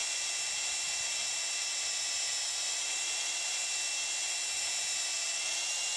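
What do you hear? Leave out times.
Power drill running at a steady speed with a steady motor whine, its bit boring through the plastic top of a 55-gallon plastic barrel.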